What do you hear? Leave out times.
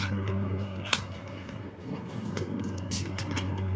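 A few sharp clicks and knocks of hand-handled gear.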